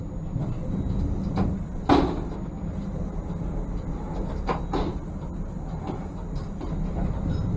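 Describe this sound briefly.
Tram rolling slowly over curved track and switches, heard from inside the cab: a steady low rumble broken by sharp clacks and knocks as the wheels cross rail joints and points.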